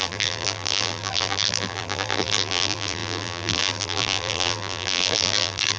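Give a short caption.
Fingers pushing rubber loom bands down the pegs of a plastic loom.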